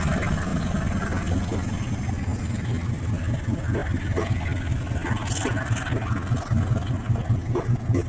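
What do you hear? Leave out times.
Diesel locomotive hauling a passenger train away from the station under power.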